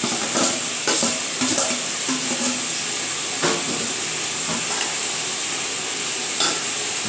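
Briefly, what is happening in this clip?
Hand mixing cooked rice with grated raw mango in a stainless steel bowl: a steady soft hiss scattered with many short, light clicks.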